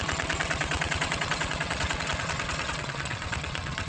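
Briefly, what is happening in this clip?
Kubota two-wheel walking tractor's single-cylinder diesel engine running steadily under load while ploughing paddy soil, with a fast, even firing beat.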